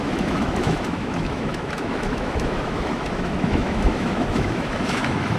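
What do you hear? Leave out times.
Wind buffeting the microphone in uneven gusts over the steady wash of small sea waves against shore rocks.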